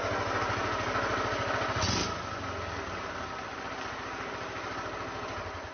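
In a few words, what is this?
motorcycle engine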